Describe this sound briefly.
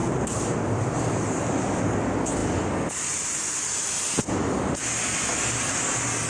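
Compressed-air paint spray gun hissing in long bursts as it lays on clear coat.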